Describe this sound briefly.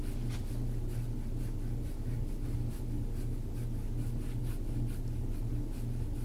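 Gua sha scraping tool drawn over and over across the skin of the back in short rasping strokes, over a steady low hum.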